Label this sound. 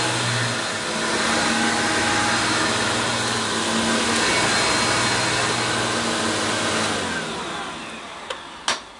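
vacuum cleaner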